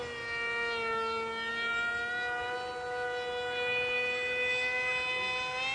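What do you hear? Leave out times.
Radio-controlled model Eurofighter (EFA) jet in flight, its motor giving a steady high-pitched whine.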